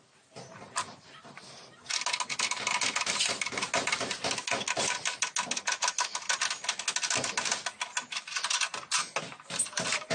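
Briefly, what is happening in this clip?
Light, irregular clicking and rattling from hand work on a Honda Shine's front-wheel speedometer drive as the speedometer cable is being taken off.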